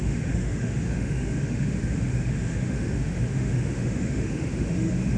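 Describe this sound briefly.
Airliner cabin noise during the climb after takeoff: a steady low rumble of engines and rushing air.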